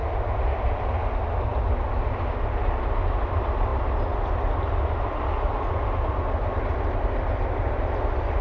Vyžuonos, Lithuania, woodcutters tractors
heavy woodcutters machinery...sounds like alien beast in the forest
Utenos apskritis, Lietuva, 11 October 2021, ~18:00